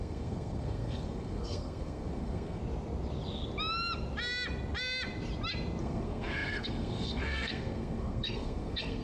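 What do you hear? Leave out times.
White-bellied sea eagle calling: a run of about nine loud, goose-like honking 'ark' notes late on, the first three longer and the rest short and spaced out. Before the calls, only faint chirps of small birds.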